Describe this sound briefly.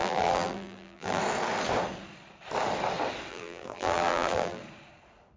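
Electric SDS-max demolition hammer (model TDH810T) chiselling and breaking a concrete block.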